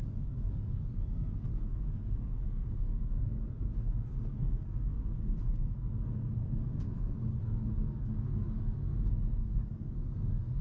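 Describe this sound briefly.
Hyundai Kona Hybrid driving, with a steady low road-and-tyre rumble.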